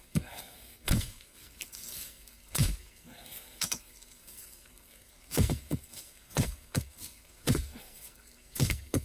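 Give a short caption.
Machete chopping at saplings and brush.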